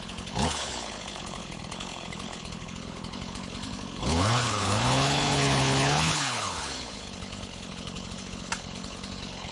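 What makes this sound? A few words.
chainsaw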